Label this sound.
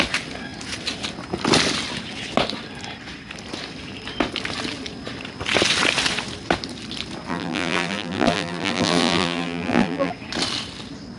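digging tool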